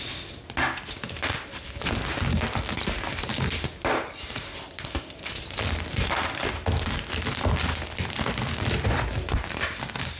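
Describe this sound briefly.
Blocks and chunks of dyed gym chalk crushed and crumbled between the fingers: dense crunching and crackling with powdery rustle, dropping off briefly a few times.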